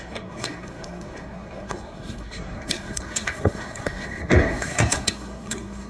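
Scattered clicks and taps from a plastic fork and the handling of a foil-lined styrofoam takeout container, with two louder knocks about four and four and a half seconds in, over a faint steady hum.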